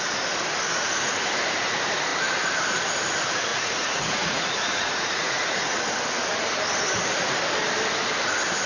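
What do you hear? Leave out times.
Several RC dirt-oval sprint cars with 13.5-turn brushless electric motors racing: a steady hiss of tyres and drivetrains on dirt, with the motors' high whines rising and falling as the cars pass.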